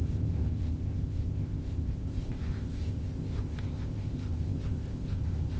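A gua sha tool scraping across the skin of the back in repeated short strokes, faint, over a steady low hum.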